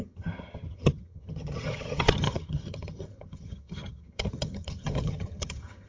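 Handling noise from a camera being repositioned: irregular clicks, light knocks and scraping, with the loudest click about one and a half seconds in.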